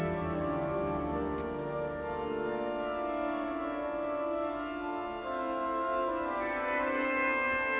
02 Dietrich Buxtehude_ BuxWV 180 — Christ, unser Herr, zum Jordan kam (D minor)
Berlin, Germany, 8 September